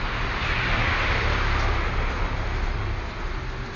Lane, Section, Zhōngyāng North Rd, Beitou - Mother and child
Mother and child, Walking on the road, Traffic Sound, Binaural recordings, Zoom H6+ Soundman OKM II